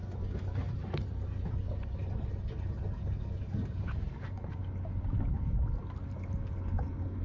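Water trickling and splashing, with a steady low motor hum underneath.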